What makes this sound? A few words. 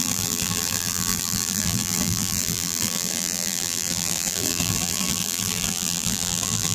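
steam locomotive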